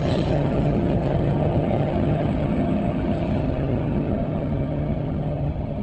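Porsche engine running at a steady speed under a continuous rumble of road noise, growing a little quieter over the last few seconds.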